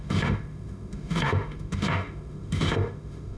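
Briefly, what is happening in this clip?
A kitchen knife chopping onion on a wooden cutting board.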